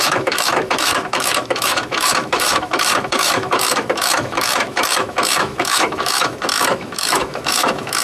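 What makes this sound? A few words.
ratchet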